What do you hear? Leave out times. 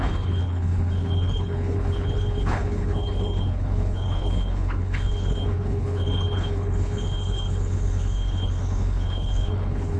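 Skid loader engine running steadily while its boom attachment lifts a roof truss.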